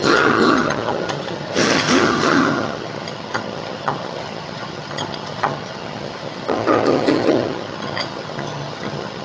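Hand tools working the caster adjusting nuts on a front strut rod: three short spells of metallic clanking and scraping, with scattered single clicks in between, as the caster setting is shifted.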